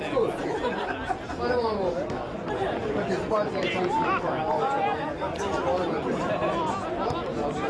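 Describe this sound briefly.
Many voices overlapping at an Australian rules football game, players and spectators calling and chatting over one another with no single voice clear.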